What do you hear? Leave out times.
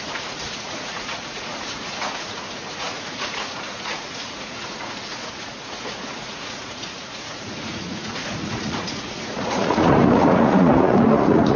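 Steady rain of a thunderstorm pattering, with many small crackling drops.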